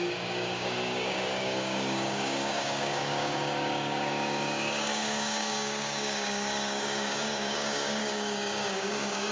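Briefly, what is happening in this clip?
Diesel pickup trucks at full throttle pulling a weight-transfer sled.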